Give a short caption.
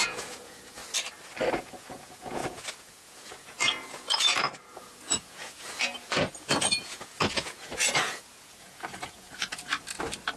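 Hammer striking a steel drift tube set in a bore of an aluminium gearbox casing.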